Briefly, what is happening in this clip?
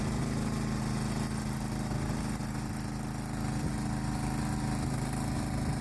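John Deere GT242 garden tractor's engine running steadily under load, driving a front-mounted snowblower that is throwing snow.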